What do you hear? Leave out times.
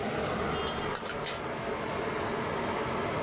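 Metal spatula scraping and clanking against a wok as fried rice is tossed and stir-fried, with sizzling over a steady roar from the gas wok burner.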